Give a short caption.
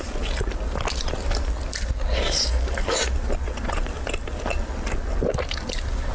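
Close-miked eating sounds: a soft, cream-filled chilled bun torn apart, bitten and chewed, with many short wet mouth clicks and smacks. A steady low hum runs underneath.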